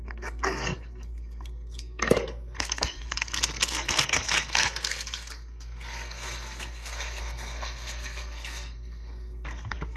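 Cardboard hanger box of Donruss Optic football cards being handled and torn open. Dense crackling and tearing starts about two seconds in, then gives way to a steadier rustling that stops shortly before the end.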